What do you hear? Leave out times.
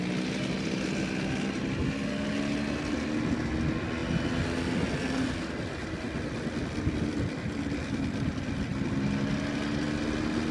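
Yamaha motorbike engine running as it rides along a street, its pitch stepping up a few times under throttle and easing off in between, with wind noise over it.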